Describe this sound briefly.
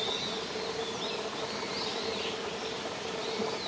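Outdoor ambience: small birds giving scattered short chirps and calls over a steady low hum.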